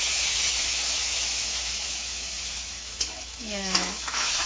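Hot wok hissing and sizzling as mussel broth is poured over sautéed mussels, the sizzle slowly dying down. A metal ladle then scrapes and taps against the wok in a few sharp clicks near the end.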